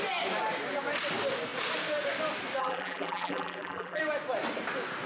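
Overlapping, indistinct chatter from a group of people talking at once.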